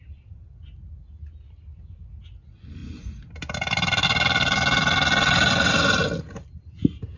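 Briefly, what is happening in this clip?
Scattered clicks and knocks from handling a plastic gear-oil bottle at a scooter's gear-case fill hole.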